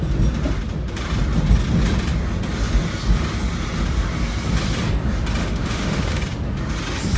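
Metra commuter train running on the rails: a steady deep rumble with the rattle and noise of the wheels and cars. The higher noise drops away briefly a few times.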